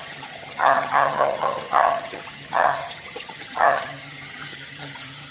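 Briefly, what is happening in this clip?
A puppy being bathed, yelping and whining in short bursts: runs of several quick cries.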